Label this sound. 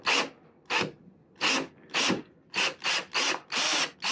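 power drill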